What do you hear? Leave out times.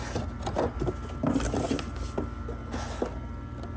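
Stiff clear plastic clamshell packaging being handled and pried open by hand.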